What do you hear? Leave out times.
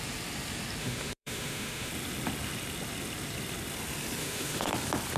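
Deep-frying oil sizzling steadily around banana-and-garri fritters.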